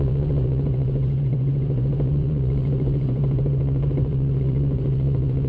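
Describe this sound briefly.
Robinson R44 Raven II helicopter in cruise flight, heard from inside the cabin: the Lycoming six-cylinder engine and rotors make a loud, steady drone with a strong low hum.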